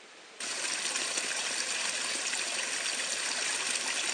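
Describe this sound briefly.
Water running loudly and steadily, like a stream or a pouring flow.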